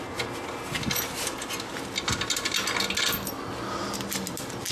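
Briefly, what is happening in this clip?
Scattered metallic clicks and clinks of sockets and hand tools being handled at a brake caliper.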